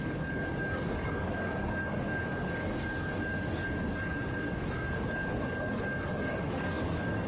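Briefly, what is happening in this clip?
Long freight train of boxcars and autorack cars rolling past over a level crossing: a steady heavy rumble of steel wheels on rail, with clusters of sharp clicks from the wheels over rail joints and the crossing. A steady high ringing tone sounds over the rumble.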